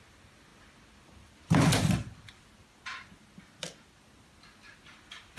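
A single loud thump on a tall, empty cardboard TV box as a cat strikes it, then a few faint knocks and rustles.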